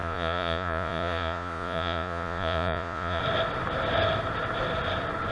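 Wind rushing over an action camera's microphone, mixed with tyre rumble from a bicycle riding on an asphalt path: a steady, loud rushing noise.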